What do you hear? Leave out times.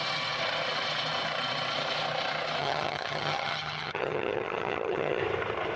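Eurocopter EC130 helicopter hovering close by, its turbine engine and rotors running steadily.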